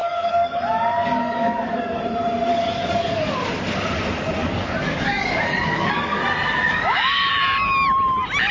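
Several roller coaster riders screaming in long, held, wavering cries, overlapping one another, with a sharp rising scream near the end, over the steady rumble of the Expedition Everest coaster train.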